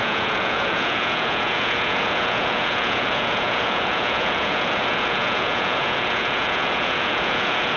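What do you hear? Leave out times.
Electric motor and propeller of a Multiplex Xeno flying wing running under constant wind rush, recorded by the onboard camera.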